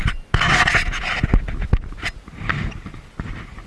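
Clothing rustling and about five sharp knocks right against the microphone in the first two seconds, as a fly angler moves his arm and rod to cast, then quieter rustling.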